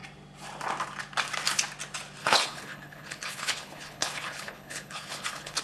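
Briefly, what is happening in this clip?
Paper pages of a printed catalogue rustling and crinkling as they are handled and leafed through, in irregular small crackles and flicks.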